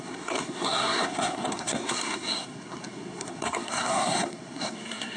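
Packing tape on a cardboard box being scraped and cut at with a hand tool: a rasping scratch against the cardboard, broken by a few sharp clicks.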